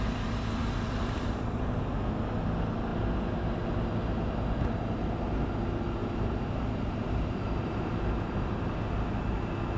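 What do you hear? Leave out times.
The diesel engine of a Zoomlion 70-meter truck-mounted concrete pump running steadily, powering the hydraulics that unfold the boom.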